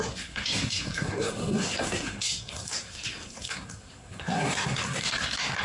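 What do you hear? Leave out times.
Two dogs, a pug and a small long-haired Pekingese-type dog, eating dry kibble from plastic bowls: faint, irregular crunching, chewing and muzzle-in-bowl noises. The Pekingese bites and crunches its kibble while the pug gulps it without chewing.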